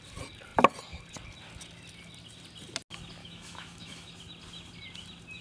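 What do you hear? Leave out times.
Meat cleaver chopping raw chicken on a wooden chopping block.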